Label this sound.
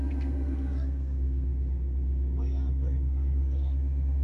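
car engine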